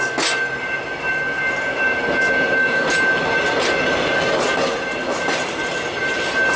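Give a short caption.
Grand Canyon Railway stainless-steel passenger cars rolling slowly past close by.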